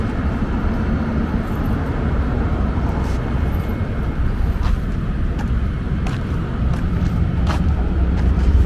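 A vehicle engine running with a steady low rumble that grows louder near the end.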